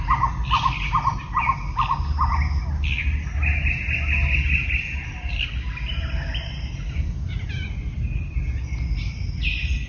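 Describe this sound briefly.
Wild birds calling in the trees.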